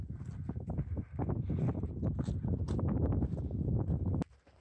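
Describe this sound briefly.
Footsteps crunching and clattering irregularly over rock and scree, with heavy low noise on the microphone under them.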